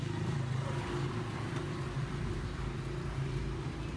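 Motorcycle engine running steadily close by, easing off slightly near the end.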